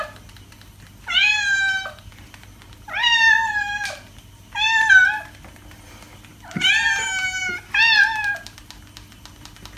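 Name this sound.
cat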